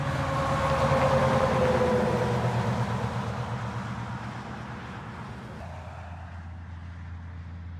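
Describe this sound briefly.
Heavy trucks passing one after another on a motorway, each swelling up and fading away.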